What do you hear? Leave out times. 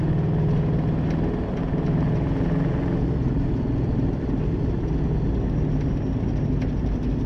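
Small-block V8 of a vintage late model dirt racer, a 355, running hard under racing load and heard close up from an onboard mount beside the engine. Its pitch rises and falls as the driver gets on and off the throttle through the corners.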